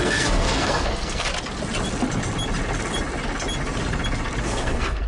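A ramshackle old car rattling and clattering as it runs, a dense rapid ticking that fades out about four and a half seconds in.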